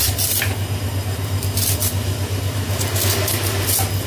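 Spoon scraping the soft pulp out of a split drumstick (moringa) pod: a few short, rasping scrapes, two close together at the start, more around the middle and a longer run near the end, over a steady low hum.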